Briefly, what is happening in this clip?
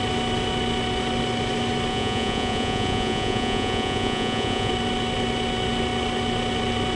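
Steady electrical hum and hiss, several constant tones held over an even noise floor without any change.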